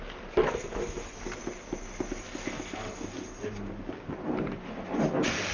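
Footsteps and light knocks of a person climbing stairs, a run of short quick steps after a sharper knock about half a second in. A steady hiss comes up near the end.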